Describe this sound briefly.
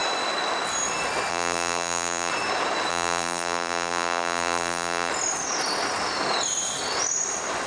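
Steady road and tyre hiss inside a moving car on a wet road, with short high squealing tones over it.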